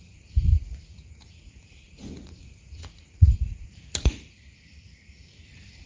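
Steel scissors cutting thin PVC pipe, with one sharp snip about four seconds in, and a couple of dull knocks from the pipe piece being handled.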